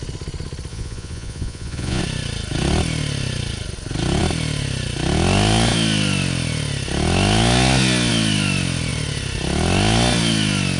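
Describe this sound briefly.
Honda R&P CY50 minibike's 49cc four-stroke single running through a one-off exhaust (stock header pipe joined to a stainless slip-on silencer).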